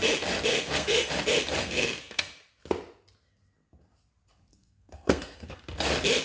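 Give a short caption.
Tornado hand-operated chopper crushing shortbread biscuits into crumbs.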